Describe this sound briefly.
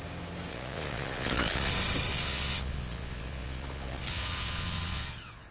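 A car's engine running, growing gradually louder.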